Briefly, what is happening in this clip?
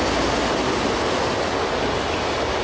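Freight train of autorack cars rolling past close by: a steady, loud noise of steel wheels running on the rails.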